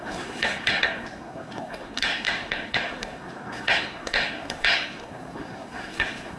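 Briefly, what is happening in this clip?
Kitchen knife chopping garlic.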